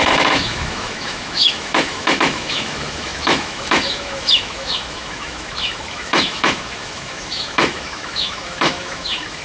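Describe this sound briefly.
Small songbirds chirping at irregular intervals.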